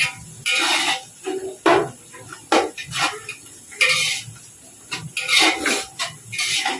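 Spoon scraping and clinking against a cooking pot in irregular strokes as onions are stirred and fried for biryani, with one sharp clink about one and a half seconds in.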